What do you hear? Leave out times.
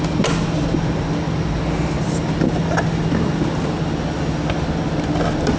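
A few light clicks of bolts, flat washers and lock nuts being handled and fitted into the operating unit's attachment points, over a steady low hum.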